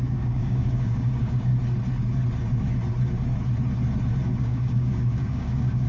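Small-block Ford 347 stroker V8 with FiTech fuel injection running at a steady fast idle of about 1,500 rpm just after a cold start, heard from inside the car.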